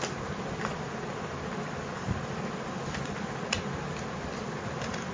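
A sheet of paper being handled and folded by hand: a few soft rustles and ticks, the sharpest about three and a half seconds in, over a steady buzzing hum in the background.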